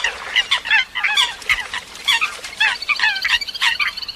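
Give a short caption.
Eurasian coots calling: a dense, continuous run of short, sharp honking and popping calls from several birds.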